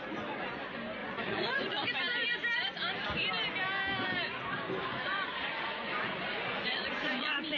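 Several people chattering and talking over one another, with the babble of a busy dining hall behind.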